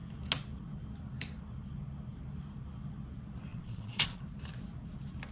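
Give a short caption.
Paper stickers and a planner page being handled.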